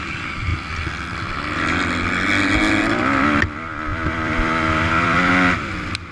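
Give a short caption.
Motocross bike engine heard from onboard at race speed, revving up and down again and again as the rider works the throttle and shifts gears, with occasional knocks from the bike over the track's bumps.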